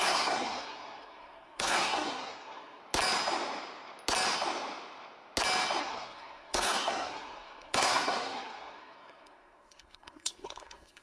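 Seven shots from a Walther PPK/S .380 ACP pistol, fired at a slow steady pace about a second and a half apart, each a sharp report with a long ringing tail. Near the end come light metallic clicks as the pistol is handled.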